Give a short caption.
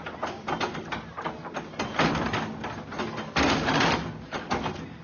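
Tracked excavator's diesel engine running under repeated heavy thuds and clattering as its bucket pounds and drops broken concrete and rubble.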